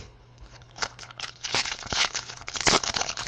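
A football trading-card pack wrapper being crinkled and torn open: a run of crackling rips that gets louder toward the end. A steady low electrical hum lies underneath.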